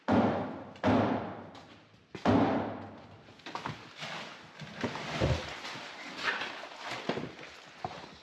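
Cardboard boxes of car parts being moved and set down: three heavy thuds in the first two and a half seconds, then a run of lighter knocks and rustling.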